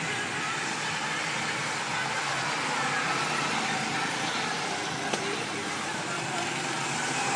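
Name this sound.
go-kart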